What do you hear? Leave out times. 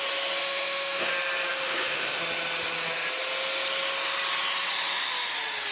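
Angle grinder running at full speed, cutting through the tips of steel roofing nails that poke through the roof sheathing; its pitch sags slightly under load a couple of times.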